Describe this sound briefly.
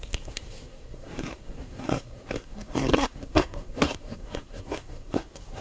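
Close-up crunching and chewing of crushed purple ice: a dense run of crisp crackles, with several louder bites scattered through, over a steady low hum.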